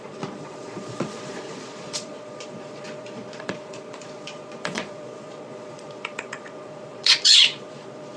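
Green-cheeked conure giving two short, harsh, high-pitched squawks in quick succession near the end, after a few faint clicks and taps.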